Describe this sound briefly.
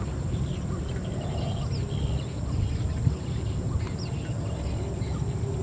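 Steady high insect drone of a wet field.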